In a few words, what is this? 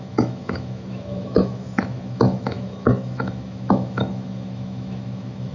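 stylus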